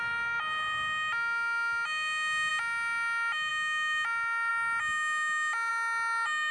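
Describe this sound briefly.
Road traffic and engines passing.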